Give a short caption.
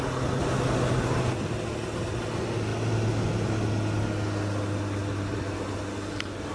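Suzuki GSX-S1000's inline-four engine running steadily at road speed, heard from on board the bike over wind noise.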